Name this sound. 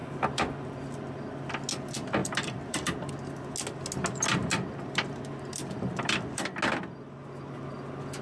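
knocking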